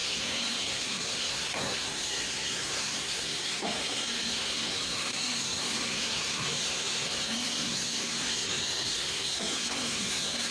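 A small K'NEX electric motor whirring steadily as it spins a plastic gear and paintbrushes, the brushes scrubbing across paper. A few sharp taps stand out, two a couple of seconds apart early on and one more near the end, as the plastic parts knock against the paper.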